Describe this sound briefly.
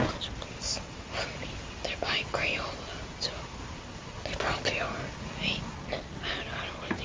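A person whispering quietly, with scattered light clicks throughout.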